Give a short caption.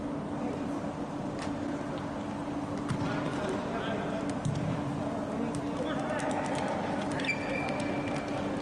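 Indistinct voices and shouts echoing in a large indoor sports hall during a futsal game, with scattered sharp knocks of the ball being kicked.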